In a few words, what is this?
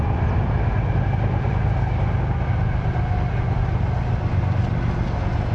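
train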